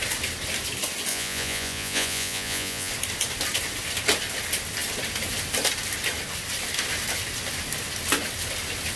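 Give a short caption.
Thunderstorm.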